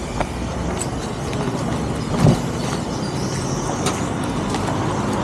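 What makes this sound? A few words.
road traffic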